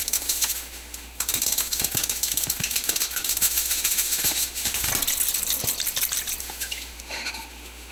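A hard-boiled egg shaken in a drinking glass with a little water, knocking and rattling against the glass in rapid clinks as its shell cracks apart. The rattling thins out in the last few seconds.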